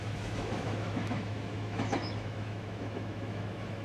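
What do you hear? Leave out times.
Meitetsu 2000 series μSKY electric trains running slowly through the station throat, their wheels clattering over rail joints and points.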